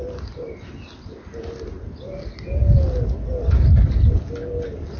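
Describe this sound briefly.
A pigeon cooing: a long run of short, low, slightly rising-and-falling coos repeated at an even pace.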